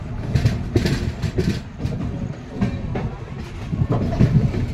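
Passenger train coach rolling slowly over the track: a steady low rumble with irregular clattering knocks as the wheels cross rail joints and points.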